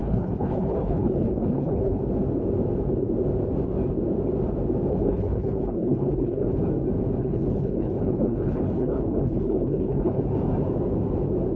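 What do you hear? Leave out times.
Kintetsu 5800 series electric commuter train running, heard from inside the car: a steady loud rumble of wheels on rail and running gear.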